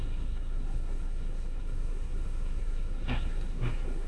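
Steady low rumble of a moving vehicle, with two short knocks a little over three seconds in, about half a second apart.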